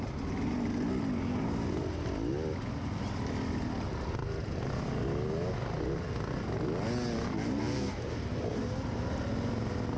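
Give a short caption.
Several enduro dirt bikes running together, their engines revving, pitch rising and falling as the overlapping engines open up and back off.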